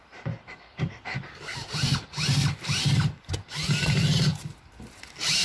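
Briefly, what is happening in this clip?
Cordless drill driver driving galvanized screws into timber. It starts with many short trigger pulses, each spinning up and winding down.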